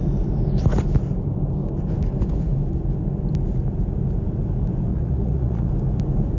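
A steady low rumble, with a few faint clicks over it.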